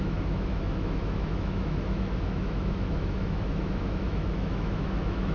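Transit bus idling while parked, heard from inside the cabin: a steady low engine hum under an even hiss of running air.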